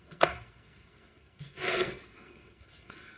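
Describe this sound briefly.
Clicks and knocks from a chrome two-slice toaster being handled and shifted on a countertop.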